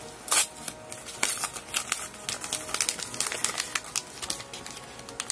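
Yellow padded bubble mailer crinkling and crackling as hands pull its flap open and handle it, a run of sharp rustles with a louder crackle about half a second in.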